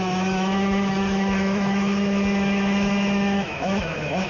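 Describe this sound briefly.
Tuned 50 cc two-stroke racing moped engine revving up.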